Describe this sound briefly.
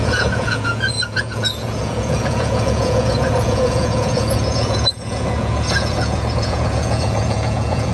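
Komatsu crawler bulldozer's diesel engine running steadily under load while it pushes soil with its blade, with its steel tracks clanking and giving short high squeaks now and then.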